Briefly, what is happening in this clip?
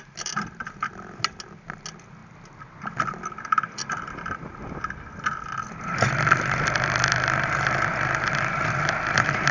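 Scattered clicks and rattles from the moped.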